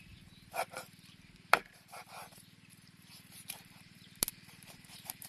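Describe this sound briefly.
Large knife cutting a scaled fish into steaks on a wooden chopping board: stretches of crunching as the blade cuts through the scaly skin, broken by several sharp knocks of the blade striking the board.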